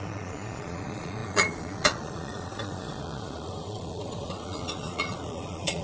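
Sharp metal clinks as a stainless pipe and the laser welding torch are set against a steel plate: two loud clinks about one and one and a half seconds in, then a few lighter ones. Under them runs the steady hum of the fiber laser welding machine.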